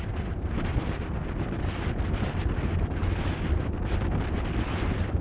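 Heavy, steady wind rushing over the microphone of a bicycle handlebar-mounted action camera as the bike descends a hill at speed.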